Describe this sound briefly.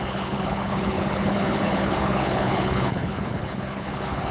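Kubota tractor's diesel engine running steadily under load while pulling a disc plough through dry soil.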